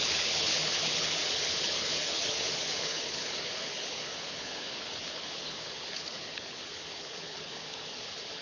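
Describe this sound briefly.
Two Class 66 diesel-electric locomotives passing, their EMD two-stroke V12 engines running with a low steady drone under the rumble and hiss of wheels on rail.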